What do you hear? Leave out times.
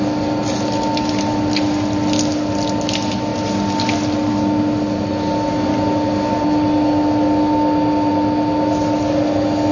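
Commercial stainless-steel dough mixer running, its hook kneading flour and water into dough around the bowl's central post, with a steady motor hum.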